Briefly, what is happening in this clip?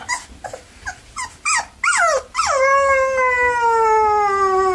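Bulloxer (bulldog–boxer mix) puppy whining and whimpering again and again, in bouts of short high cries that slide down in pitch.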